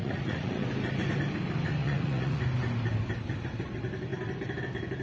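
A motor vehicle engine running steadily.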